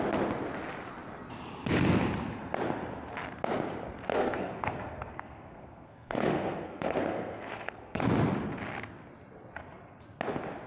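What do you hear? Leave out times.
Aerial fireworks display: a fast, irregular string of shell bursts, each sharp bang trailing off in a rolling echo.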